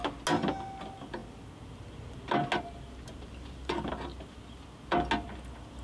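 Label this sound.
metal file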